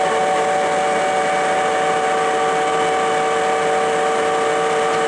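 Lucas 42B-120 horizontal boring mill running: a steady machine whine with two clear, unchanging tones over a noisy hum.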